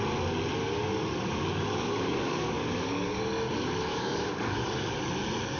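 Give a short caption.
Several demolition derby cars' engines revving hard at once, each pitch repeatedly rising and falling and overlapping the others as the cars ram and push against each other.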